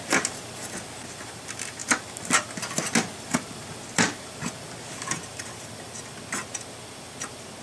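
Scattered light clicks and taps of a RAM stick being pushed into a Power Macintosh 7500's memory slot until it snaps in. The loudest click comes about four seconds in.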